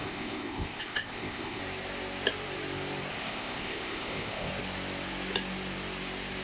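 A metal fork clinks sharply against a ceramic bowl a few times as chicken is pressed into breadcrumbs, with a steady low hum underneath.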